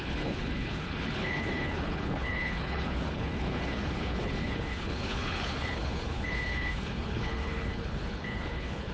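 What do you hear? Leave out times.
Heavy diesel earthmoving machinery, a large SANY SY500 hydraulic excavator and dump trucks, running with a steady low drone, while a backup alarm beeps over and over in one high tone.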